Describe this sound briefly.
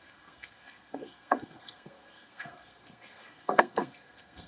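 A few short knocks and scrapes on a wooden fence as a large cat rears up and climbs onto the rail.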